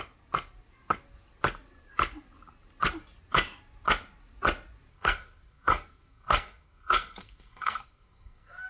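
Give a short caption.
A large knife chopping into nipa palm fruit on a wooden chopping block.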